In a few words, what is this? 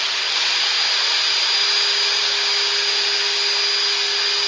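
table saw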